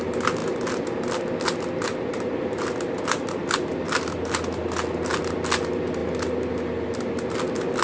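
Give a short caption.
3x3 Rubik's cube being turned quickly by hand.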